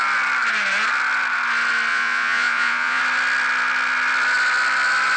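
Sports motorcycle engine running at high revs on a race track, heard from the bike itself. Its pitch dips briefly about half a second in, holds steady through the corner, then rises near the end as the bike picks up speed.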